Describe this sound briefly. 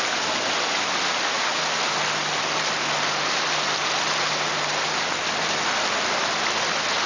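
Floodwater rushing and splashing along the side of a vehicle driving through it, a loud steady wash, with a low steady engine hum underneath.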